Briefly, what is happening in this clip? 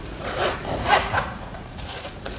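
A pen case's zipper being run shut in several short raspy pulls.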